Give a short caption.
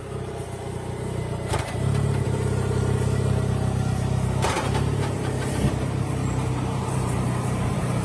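Honda K20C four-cylinder race engine running.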